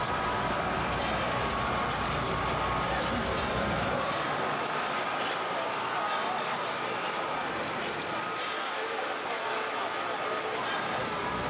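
Large crowd talking and calling out, over a dense, continuous crackle of firecracker strings going off.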